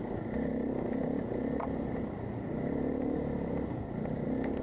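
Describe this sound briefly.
Helmet-camera audio of a mountain bike descending fast on a dirt and gravel trail: wind rushing over the microphone that swells and fades, with tyres crunching on gravel and the bike clattering over rocks and roots.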